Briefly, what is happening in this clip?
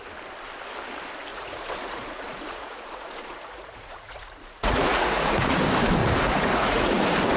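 Small waves washing on a sandy shore, with wind.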